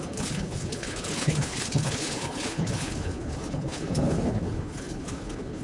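Steady rumble of a moving ÖBB passenger train heard from inside the carriage, with rustling and light bumps close to the microphone throughout and a louder swell about three and a half seconds in.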